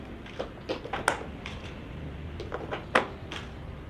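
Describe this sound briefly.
Handling noises from unboxing a plastic toy bus. A cardboard box and its packaging scrape and rustle, and the plastic bus clicks and knocks against a wooden table in irregular short knocks.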